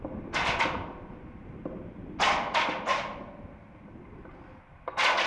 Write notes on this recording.
On several occasions I'd noticed that the cables inside a lamp post on the A33 clang interestingly in the wind. It is as though long cables travel inside the lamp-post, and clang and swish around in high winds... it's quite a subtle sound and because it's on a dual carriageway, bordered on each side by dense, fast-moving traffic, I thought that isolating the sound from the environment by using a contact microphone might better help me to hear it. In this recording I attached a contact microphone to the lamp post with blu-tack and recorded in mono to my EDIROL R-09. I think it's amazing - you can really hear the wires twisting about inside the lamp-post, and whipping in the wind. I recorded from outside too, so you can hear the contrast, but I love knowing that this sound is happening whenever there is wind. I also love that it seems like a mistake - none of the other tall lamp posts make this sound, so maybe something isn't secured.